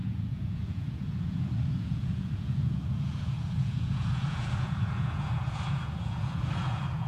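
Airbus A319's CFM56 jet engines rumbling as the airliner rolls down the runway after touchdown, the jet noise growing louder from about three seconds in.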